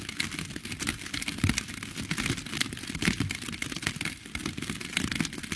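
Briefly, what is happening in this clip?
Steady rain, a dense patter of countless small drop impacts.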